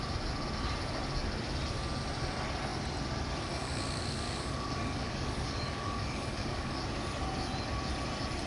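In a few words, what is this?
ambient noise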